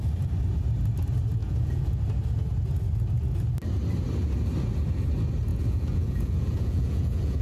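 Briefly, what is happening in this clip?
Car driving along a dirt road, heard from inside the cabin: a loud, steady low rumble of the engine and the tyres on the unpaved surface.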